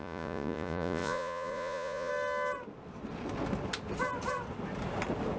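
A train's air horn sounds one long multi-note chord lasting about a second and a half, then two short toots, over the running noise of the train on the track. It is the whistle warning for a level crossing just ahead.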